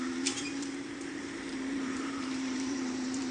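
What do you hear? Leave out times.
Level crossing barrier motors humming steadily as the booms rise after a train has passed, heard as two steady tones sounding together.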